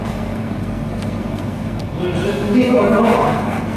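A man's voice talking indistinctly, loudest in the second half, over a steady low background hum.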